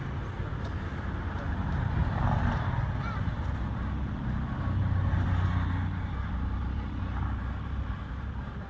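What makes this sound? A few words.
road traffic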